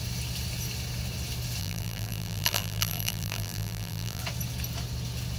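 Small pieces of sirloin steak sizzling in a frying pan on a portable gas burner, with a metal fork clinking against the pan a few times in the second half, over a steady low hum.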